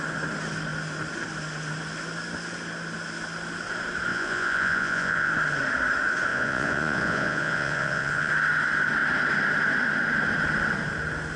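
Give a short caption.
Jet ski engine running at low speed.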